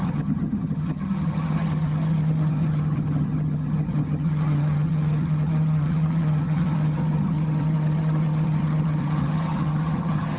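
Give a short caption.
Blade 350 QX quadcopter's four brushless motors and propellers, heard from its onboard camera: a loud, steady buzz.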